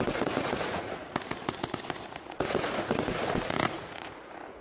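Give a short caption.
Heron SW 8 firework cake, a bang-and-effect battery, firing shot after shot.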